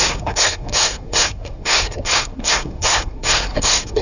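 Quarter-inch drive socket ratchet clicking in short back-and-forth strokes, about three a second, as a bolt is loosened.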